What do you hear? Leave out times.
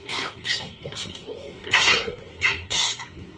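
Protective tape being peeled off a new motorcycle's fuel tank and plastic side panels, in several short tearing pulls.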